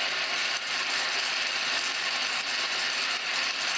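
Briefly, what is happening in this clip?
Electric arc discharge in salted water, a steady loud crackling buzz with a hum under it.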